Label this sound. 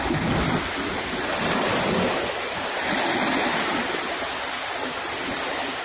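waves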